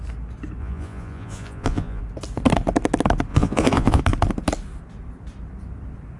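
A quick, irregular run of sharp clicks and taps close to the microphone, starting about two seconds in and lasting about three seconds, loudest near the middle.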